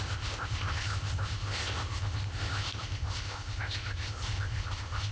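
A Doberman panting and sniffing as she noses through leafy undergrowth, with leaves rustling in irregular crackles, over a steady low hum.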